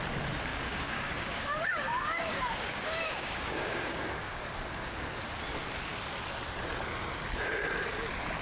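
A high-pitched insect call, pulsing rapidly and evenly, with a few short chirps about one to three seconds in.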